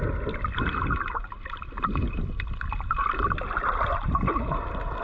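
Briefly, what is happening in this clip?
Muffled underwater sound of water gurgling and sloshing around a submerged camera, with a faint steady high tone underneath.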